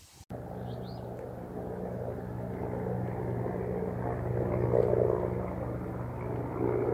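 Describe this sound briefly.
Helicopter flying overhead, a steady drone of its rotor and engine with an even hum.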